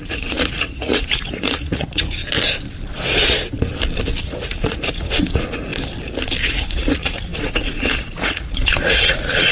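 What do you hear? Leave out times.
Close-miked eating sounds: food being bitten, chewed and crunched in an irregular run of sharp clicks, with some scraping.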